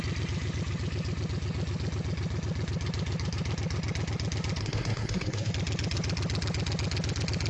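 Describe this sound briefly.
2012 Victory High Ball's V-twin running steadily and loudly through aftermarket Zoomies exhaust pipes, just after start-up.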